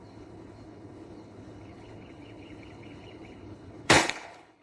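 A single shot from a Glock 44 .22 LR pistol firing a CCI Mini-Mag 36-grain copper hollow point: one sharp crack about four seconds in.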